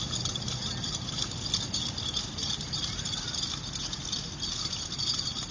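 Steady outdoor background of distant road-traffic rumble with a constant high-pitched hiss over it, and no clear separate events.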